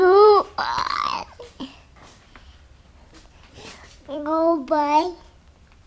Sound effects > Human sounds and actions
Child 1 Year Liam Happy Front Humdrum
Recording of my son at 1 year old, nice chuckles
Year, Child, Happy, 1